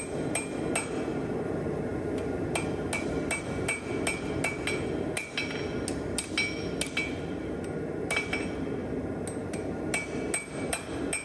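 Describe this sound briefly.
Blacksmith's hand hammer striking hot steel on an anvil in irregular blows, each with a bright ring.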